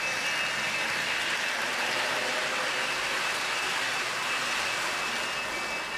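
Lionel O-gauge Santa Fe Super Chief passenger train running past on three-rail track: a steady rolling rush of metal wheels on the rails.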